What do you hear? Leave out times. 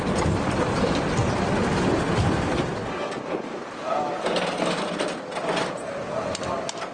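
Busy pit-area ambience of indistinct background voices.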